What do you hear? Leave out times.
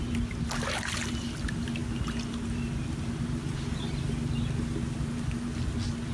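Creek water sloshing and splashing as a wader works her hands around underwater.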